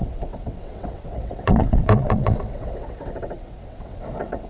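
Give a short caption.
Knocks and rattles against a small fishing boat as a hooked bass is brought alongside and netted.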